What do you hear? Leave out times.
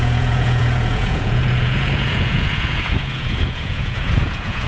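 Open-sided safari canter truck's engine running steadily as it drives along a bumpy dirt track, with road and body rattle noise.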